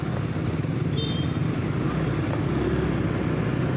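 Street traffic: cars and motorcycles running along a town road, a steady rumble of engines and tyres, with one brief high-pitched tone about a second in.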